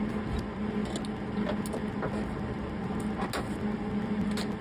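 Sheet-metal patch panel being handled and fitted by hand on a van body, giving a few light metallic clicks and taps, with one sharper click about three and a half seconds in, over a steady low hum.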